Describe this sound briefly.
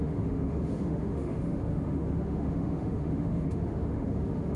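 Steady low rumble of engine and airflow noise inside the cabin of an Airbus A319 airliner in flight.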